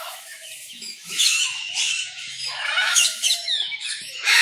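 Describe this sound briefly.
Birds calling in short bursts of chirps and squawks, several times over.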